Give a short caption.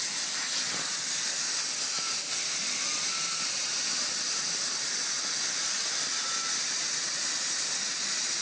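CNC plasma cutter torch cutting 3 mm steel plate: the arc gives a steady, loud hiss that holds unbroken while the torch traces the cut.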